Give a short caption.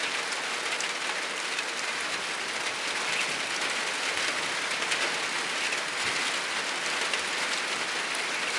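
Heavy rain falling steadily on a roof: a dense, even patter with scattered louder drops.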